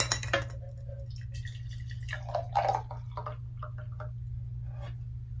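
Green celery juice poured from a plastic mixing bowl into a glass jar of ice, splashing and trickling for about a second and a half, with a few sharp glassy clinks about half a second in and small drips after the pour. A steady low hum runs underneath.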